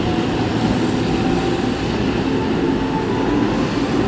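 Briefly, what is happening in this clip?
Keihan 2600 series electric train pulling out of the station at low speed: steady motor hum and wheel running noise.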